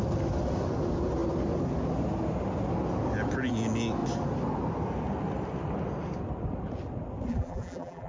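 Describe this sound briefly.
Steady low rumble of motor vehicle noise.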